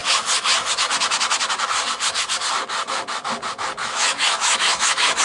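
Heavy-grit sandpaper scrubbing surface rust off the steel of an offset smoker, in rapid, even strokes, about five a second.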